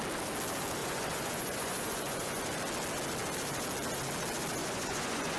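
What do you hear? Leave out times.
Helicopter engine and rotor noise heard from aboard the helicopter: a loud, steady rush with a constant low hum and a faint high whine.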